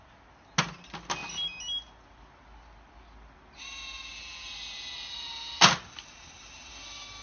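Automatic dog-ball launcher at work: a knock as the tennis ball drops into its hopper, then its motor whirring steadily for about two seconds before a loud thunk as it fires the ball out, about five and a half seconds in.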